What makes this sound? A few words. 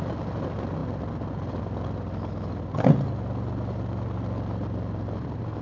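motorcycle engine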